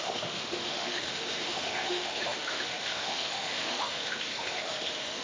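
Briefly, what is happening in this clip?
Kitchen faucet turned on and running steadily into a stainless steel sink, splashing onto the drain that was plugged with grease, with a few light knocks in the basin.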